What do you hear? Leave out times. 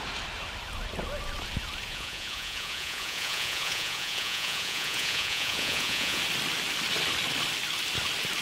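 Exploded paint falling back down like rain: a steady soft patter and hiss of droplets.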